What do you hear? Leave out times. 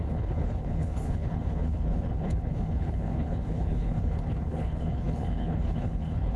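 Steady drone of a car driving at highway speed, heard from inside the cabin: engine hum and tyre noise, with an even level and no changes.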